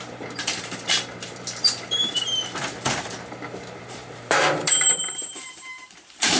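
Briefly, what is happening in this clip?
Microwave oven running with a steady low hum while a flashlight burns inside it, crackling and popping irregularly, with a few thin high whistles.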